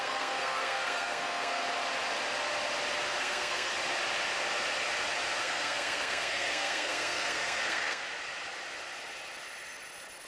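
Freight train hauled by SD45-2 diesel locomotives running with a steady rushing roar. The roar drops off abruptly about eight seconds in and tapers to a quieter rumble.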